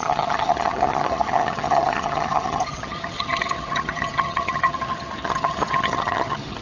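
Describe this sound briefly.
Hot water poured from a camping pot into a paper pour-over coffee filter, the liquid ringing in the cup below as it fills.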